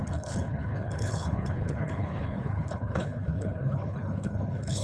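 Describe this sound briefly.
A boat engine running steadily with a low rumble, with faint sharp ticks scattered through it.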